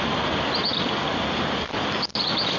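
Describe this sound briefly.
A siren wailing in slow rises and falls.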